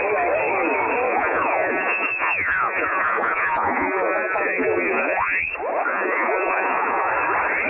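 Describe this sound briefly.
An amateur radio pile-up: many stations calling over one another at once on single-sideband voice, heard through a receiver's narrow passband, with whistling tones that glide up and down through the jumble.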